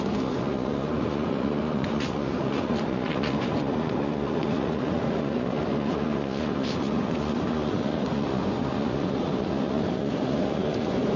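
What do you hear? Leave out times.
Inside a moving car: steady engine and tyre rumble from driving on a paved road, with a few faint, scattered ticks.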